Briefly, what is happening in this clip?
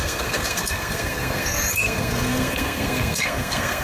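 Steady low rumble of vehicles at a railroad crossing, from a train and road traffic.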